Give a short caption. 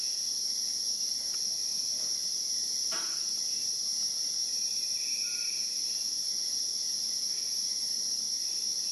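Steady, high-pitched drone of an insect chorus (crickets or cicadas).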